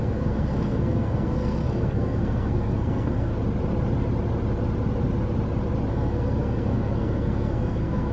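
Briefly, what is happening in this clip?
Steady low outdoor rumble.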